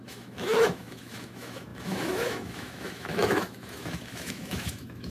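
Zipper on a full soft travel bag pulled closed in about three rasping tugs, with fabric rubbing.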